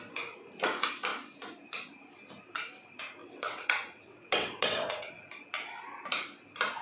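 Steel spoon stirring washed rice and ghee in a steel bowl, clinking and scraping against the bowl: irregular sharp clinks, two or three a second, some with a short ring.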